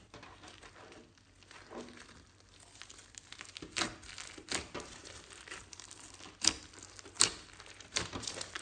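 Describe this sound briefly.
Hands squeezing, kneading and pressing a large lump of glossy slime mixed with beads and glitter, making a dense, irregular run of sticky crackles and sharp clicks.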